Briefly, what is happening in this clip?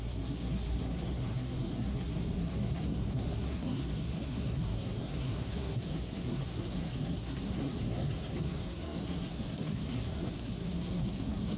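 Heavy rain drumming on a car's roof and windscreen, heard from inside the car, over a deep rumble.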